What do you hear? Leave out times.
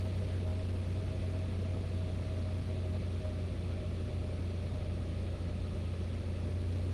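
Single-engine light aircraft's piston engine and propeller droning steadily, heard from inside the cockpit.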